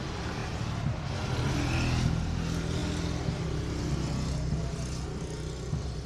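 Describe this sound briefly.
A motor vehicle passing on the street over steady traffic rumble.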